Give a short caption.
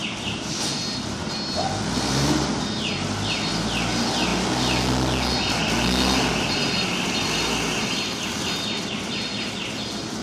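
Linde forklift engine running and revving up and down as the truck manoeuvres and lifts paper rolls with its clamp.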